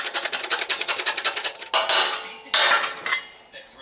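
Rapid metallic clicking, about eight to ten a second, as the bottle jack of a hydraulic shop press is worked, stopping about two seconds in. Then two short scraping clatters of steel as the die and the freshly pressed sheet-steel patch are lifted off the press.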